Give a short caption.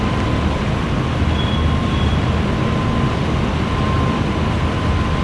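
Double-stack intermodal freight train rolling past at steady speed: a continuous low rumble of wheels on rail, with a thin steady whine above it.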